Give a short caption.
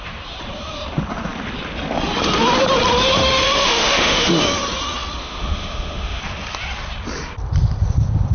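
Cake Kalk OR electric motocross bike's electric motor whining, rising and falling in pitch with speed, over tyre noise on a leaf-covered dirt trail.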